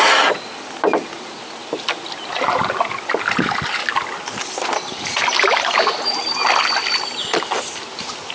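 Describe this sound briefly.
Canoe on the move: irregular short swishes of a paddle through the water and sharp knocks against the canoe's hull.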